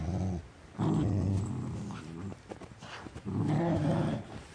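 Dog growling in play while tugging on a rope toy, in three bouts with short pauses between.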